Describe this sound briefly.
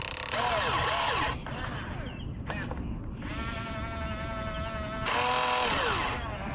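Huina 1592 RC excavator's small electric gear motors whining in repeated stop-start bursts as the arm and bucket dig, the pitch sliding up and down with the load.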